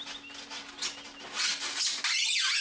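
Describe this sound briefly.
Polystyrene foam boards rubbing and squeaking against each other as they are handled and fitted.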